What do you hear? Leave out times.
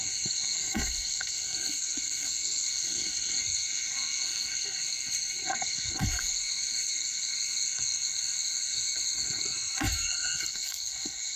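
A steady, high-pitched chorus of insects such as crickets, with sharp knocks and clicks on top.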